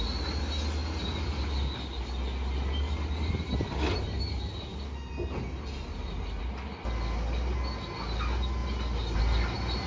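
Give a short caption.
Heavy diesel earthmoving machinery working: a deep engine rumble that rises and falls, with a thin metallic squeal above it.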